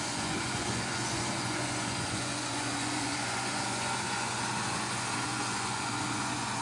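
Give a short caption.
TD15C crawler dozer's diesel engine running hard.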